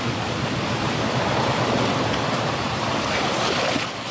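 Steady rush of ocean waves, with wind.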